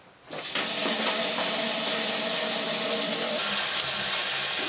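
Bathtub mixer tap turned on about a second in, then water running steadily from the spout into the tub as the bath fills.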